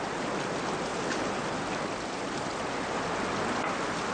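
Steady rush of a shallow stream running over rock, with a single sharp tap about three and a half seconds in.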